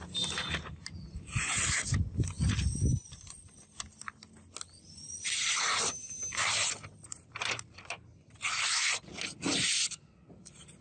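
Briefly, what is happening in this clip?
DeWalt bench grinder running.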